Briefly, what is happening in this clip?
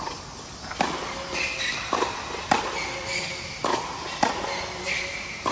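Tennis rally.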